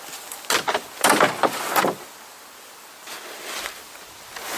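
Hollow knocks and bumps against a canoe hull as gear is loaded and the boat is handled, a quick cluster of sharp knocks about a second in, the loudest of them close together. A steady rustling scrape starts near the end.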